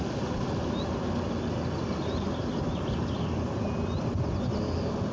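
Wind buffeting the microphone in uneven low rumbles, with a few faint bird chirps scattered through.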